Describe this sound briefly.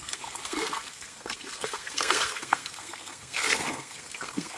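Muddy water being bailed out of a shallow pool with a plastic bucket.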